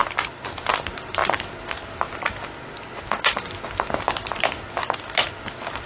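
Silicone-tipped cat teaser wand flicked and slapping across foam floor mats while a cat paws at it: over a dozen irregular sharp taps and clicks, the loudest about three seconds in.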